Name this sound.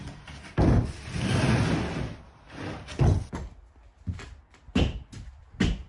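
knocking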